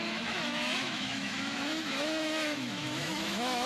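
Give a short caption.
Several autocross race cars' engines revving hard on a dirt track. Loud, with the engine notes rising and falling over and over as the drivers work the throttle and change gear, more than one engine heard at once.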